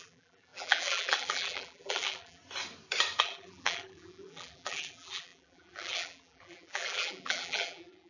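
A plastic spoon scraping and knocking around the inside of an aluminium cake tin as it is greased with ghee: a run of irregular scrapes and clinks that dies away near the end.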